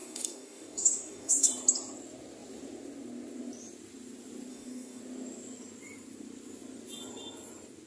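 Plastic bags crinkling in short sharp bursts as they are handled, a cluster about one and a half seconds in and again near the end, over a steady low background rumble.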